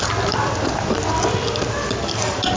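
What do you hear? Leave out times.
Close-miked chewing of French fries: wet mouth sounds with scattered sharp clicks and light crunches.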